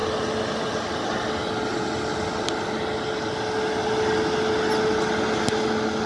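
WAP-7 electric locomotive standing with its auxiliary machinery running: a steady hum with a constant mid-pitched whine.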